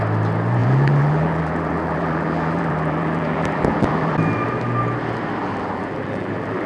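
Semi truck cab fire burning with a steady rushing noise, over a vehicle engine running with a low hum that rises in pitch about half a second in. Two sharp pops about three and a half seconds in, from something bursting in the fire.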